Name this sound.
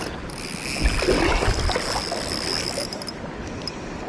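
river water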